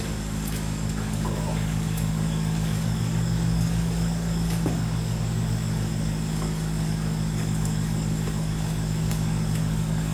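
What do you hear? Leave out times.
Steady low mechanical hum, with a few faint clicks scattered through it.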